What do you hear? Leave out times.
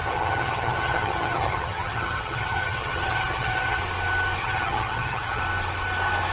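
Small CNC lathe turning a 1/4 inch water-hardening tool steel bar down to diameter: a steady motor hum under a steady high whine, with faint cutting noise.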